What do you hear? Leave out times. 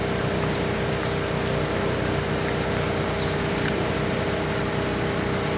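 An engine running steadily at a constant pitch, a continuous even drone.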